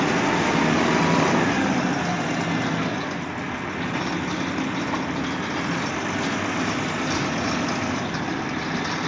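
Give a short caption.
Dennis Dart single-decker bus heard from inside the saloon while on the move: its engine and drivetrain run steadily.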